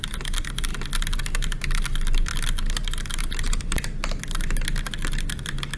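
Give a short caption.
Continuous typing on a KBD8X MKII mechanical keyboard with a polycarbonate top case and aluminum bottom case, brass full plate, stock Gateron Yellow linear switches and GMK keycaps: a rapid, unbroken run of keystrokes. A steady low hum sits underneath.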